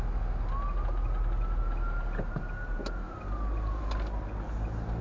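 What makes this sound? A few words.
siren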